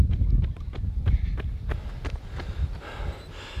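A runner's shoes striking an asphalt road at a quick, even stride, about three to four footfalls a second, under a steady low rumble of wind on the microphone.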